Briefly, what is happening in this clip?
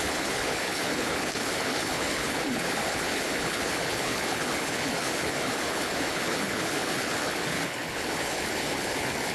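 Shallow stream running over rocks, a steady rushing water noise.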